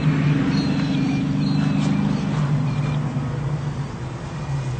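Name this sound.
RC airplane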